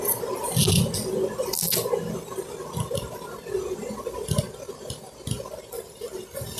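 Hands rustling through long hair while arranging fresh curls: two louder rustles about one and two seconds in, then fainter soft rustles and ticks.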